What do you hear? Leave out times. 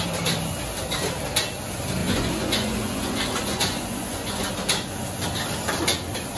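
Fried rice being stir-fried in a wok over a high gas flame: a steady roar of burner and sizzle, with a metal ladle scraping and clanking against the wok again and again.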